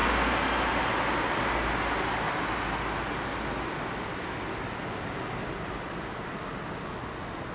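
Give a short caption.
City street traffic: a steady wash of passing cars.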